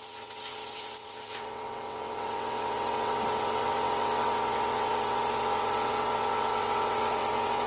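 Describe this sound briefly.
Compressed-air blow gun hissing in short blasts.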